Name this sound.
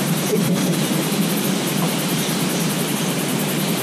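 ambience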